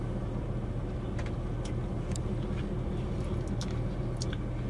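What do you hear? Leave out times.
Vehicle engine running steadily, heard from inside the cabin as a low, even drone, with scattered light ticks.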